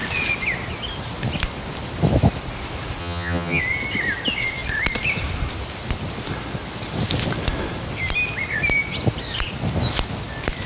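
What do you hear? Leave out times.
Bonsai scissors snipping maple shoots: about twenty sharp clicks at irregular intervals, with soft rustling of leaves as the branches are handled. Birds chirp now and then in the background.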